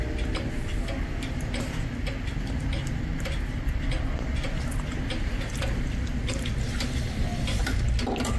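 Kienzle pendulum wall clock ticking steadily and faintly, its escapement giving regular clicks. There is a brief knock near the end.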